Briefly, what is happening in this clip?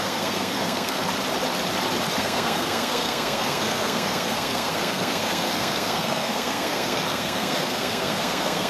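Shallow river flowing steadily over rock shelves and stones, an even rushing and babbling of water.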